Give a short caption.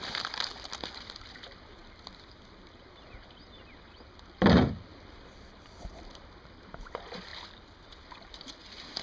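Shallow creek water sloshing and splashing around a person wading in waders.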